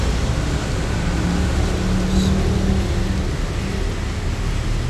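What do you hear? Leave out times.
Steady low rumble, like vehicle traffic.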